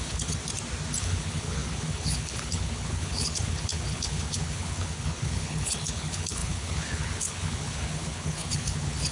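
Grooming scissors snipping through a poodle's leg hair: faint, sharp snips that come irregularly in small clusters, over a steady low hum.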